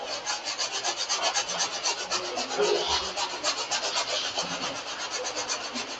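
Paintbrush scrubbing paint onto a canvas in quick back-and-forth strokes, about eight a second, a faint rubbing scratch.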